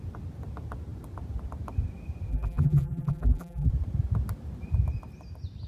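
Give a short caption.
Woodpecker tapping at a tree.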